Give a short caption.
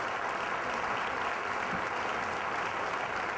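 A large audience applauding steadily.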